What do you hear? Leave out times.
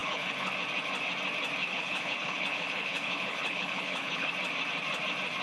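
Fordson New Performance Dexta tractor's three-cylinder diesel engine running at a steady idle.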